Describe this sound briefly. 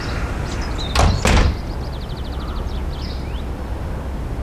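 Front door pushed shut.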